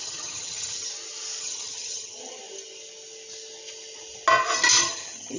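Boiling water bubbling and hissing in an aluminium pot as broken wheat (godhumai rava) is poured in for upma. About four and a half seconds in, two sharp metallic clanks that ring briefly.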